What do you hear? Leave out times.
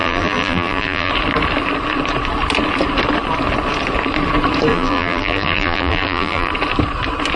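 Trek Fuel EX 7 full-suspension mountain bike riding over a gravel singletrack: tyres running on loose stones and the bike rattling, with many sharp clicks and knocks over a steady hum.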